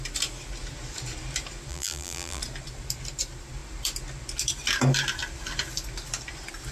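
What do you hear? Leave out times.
Scattered small clicks and taps of hand electrical work: a screwdriver, copper wires and a plastic light-switch plate being handled at the terminals. A few sharper ticks stand out.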